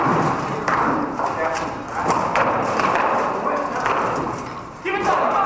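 Rattan weapons and polearms striking shields and armour in a group melee: an irregular clatter of hollow knocks and thuds, with voices shouting over it.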